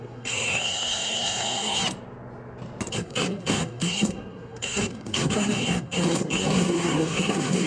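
Cordless drill with a hole saw cutting into wood overhead. The motor first spins up freely with a rising whine for about a second and a half and stops. Then come several short trigger bursts as the saw starts to bite, and from about four and a half seconds in it runs steadily, cutting.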